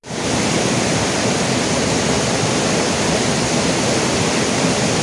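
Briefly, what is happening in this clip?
Steady rushing of a rocky river's flowing water.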